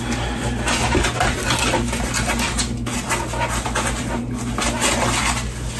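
Small cardboard product box being opened by hand: flaps and inner tray scraping and rustling, with a sharper tap about a second in.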